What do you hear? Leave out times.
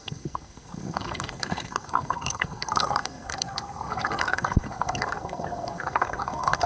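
Underwater ambience while spearfishing: faint crackling clicks.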